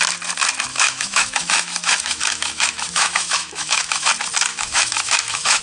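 Handheld pepper grinder being twisted, its burrs cracking peppercorns in a rapid, even run of crisp grinding clicks, about five a second.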